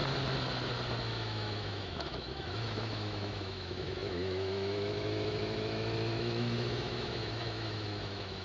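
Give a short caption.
Sport motorcycle engine heard from the rider's seat, accelerating and easing off in town traffic: the pitch climbs and drops several times.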